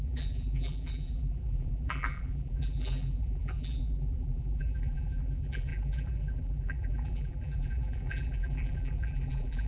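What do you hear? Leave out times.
Ice cubes clicking into a glass mixing glass one at a time.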